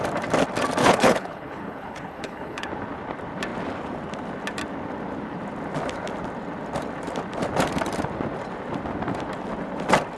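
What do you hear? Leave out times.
Road and traffic noise from riding an e-bike through city streets: a steady rolling rush with scattered rattles and clicks.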